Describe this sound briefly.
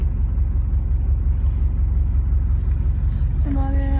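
Steady low rumble of a stopped bus with its engine idling.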